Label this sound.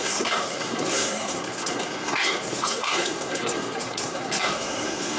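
dog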